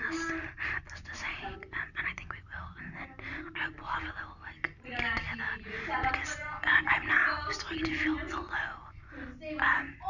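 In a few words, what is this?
whispering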